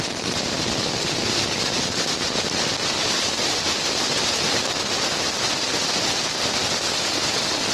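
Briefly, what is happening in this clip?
Heavy tropical rain pouring down steadily, a dense hiss of drops striking the concrete road and leaves.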